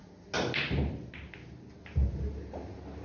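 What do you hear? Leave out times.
Billiard balls struck during play.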